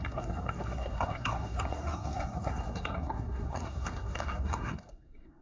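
Alaskan malamute puppy eating dry kibble from a glass bowl: irregular crunching and small clicks of kibble against the glass over a low rumble. The sound cuts off suddenly about five seconds in.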